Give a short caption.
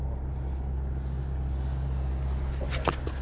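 Steady low outdoor hum.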